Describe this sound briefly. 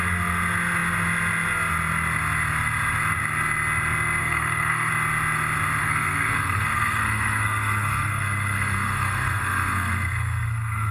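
Motorcycle engine heard from on board while riding at road speed, running steadily as the pitch shifts with the throttle.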